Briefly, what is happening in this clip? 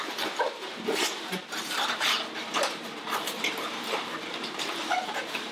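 Latex modelling balloons squeaking and rubbing against each other as they are twisted and squeezed into bubbles: a busy run of short squeaks and rubs.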